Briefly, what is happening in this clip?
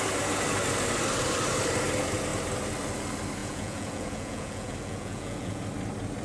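1961 Cadillac Series 62's 390 cubic-inch V8 starting and settling into a steady idle.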